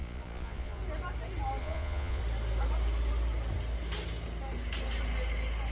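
A large vehicle's engine running nearby, a steady low drone that swells a little partway through. Near the end come two brief hissing bursts about a second apart.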